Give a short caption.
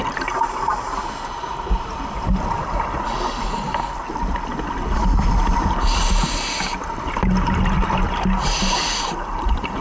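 Scuba diver breathing underwater through a regulator.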